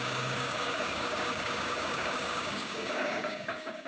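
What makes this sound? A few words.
truck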